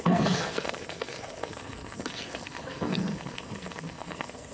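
Thick lentil-and-mushroom dal simmering in a kadai, bubbling and popping with small clicks. A sharp knock about a third of a second in, likely the metal spatula against the pan.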